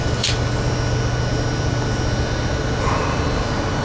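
Steady room tone, a low hum with hiss, and one brief click about half a second in.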